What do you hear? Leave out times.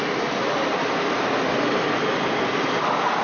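Remote-controlled model crawler crane driving on its tracks over a concrete floor, a steady clattering rattle of the track links with the drive motors running.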